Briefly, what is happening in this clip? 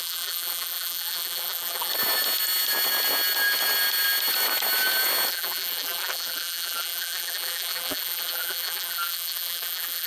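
Jackson Flex Drive E electric kayak motor running at its top setting, speed five: a thin wavering whine over a steady crackling hiss of water rushing along the hull.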